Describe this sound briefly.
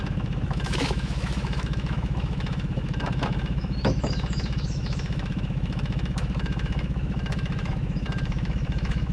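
Boat's outboard motor idling steadily, with a few sharp clicks and knocks now and then.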